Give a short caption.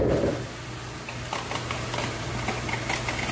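Steady hiss of sliced mushrooms frying in a pan.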